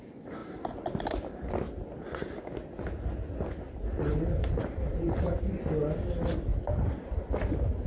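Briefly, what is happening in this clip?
Footsteps and camera-handling noise from someone walking with a hand-held camera, irregular soft clicks and rumbles, with faint voices in the background.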